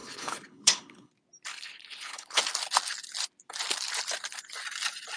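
Plastic wrapping crinkling and rustling as a product is handled in its cardboard box, with one sharp click about a second in and a brief pause before the crinkling picks up again.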